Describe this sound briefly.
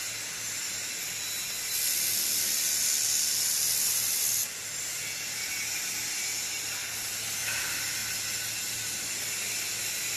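Handheld laser welder welding steel tube, giving a steady hissing sizzle that jumps louder and softer several times, over a constant low hum.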